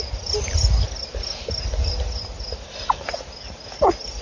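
Week-old beagle puppies giving a few short, high squeaks, one about three seconds in and two near the end, after a low rumble in the first couple of seconds.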